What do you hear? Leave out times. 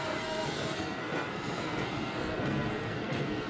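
Keihan 3000 series train passing slowly alongside.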